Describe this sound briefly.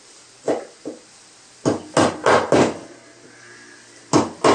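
Carving chisel being tapped into hard keyaki (zelkova) wood.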